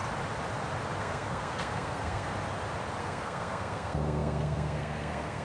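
Steady, low-level background noise, joined about three and a half seconds in by a low, steady hum.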